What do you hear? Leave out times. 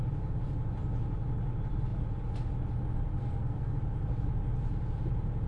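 Turbocharged Niigata DMF13HZA diesel engine of a KiHa 110 railcar idling steadily while the train stands at the station, heard from inside the car, with a few faint clicks.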